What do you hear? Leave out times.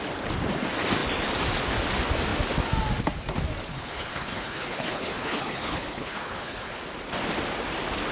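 River rapids rushing loudly as a kayak runs through whitewater, with splashing from the bow and paddle.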